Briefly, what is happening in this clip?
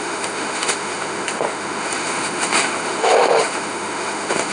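A tape-wrapped plastic mailing parcel being handled and turned over in the hands: its wrapping crinkles and rustles in short bouts.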